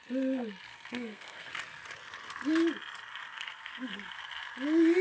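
Motorized Thomas toy engine whirring steadily as it runs along the plastic track and into the volcano piece. Over it are five short wordless vocal sounds from a person, the loudest near the end.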